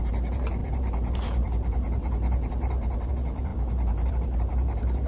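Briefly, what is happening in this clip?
Caran d'Ache Luminance wax colored pencil scratching on paper in quick back-and-forth shading strokes, filling in color swatches with short pauses between them, over a steady low hum.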